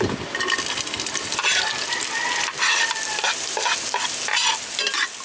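Sliced red onions sizzling in hot cooking oil in a metal pot, just tipped in, with repeated scrapes and knocks against the pot as they are stirred.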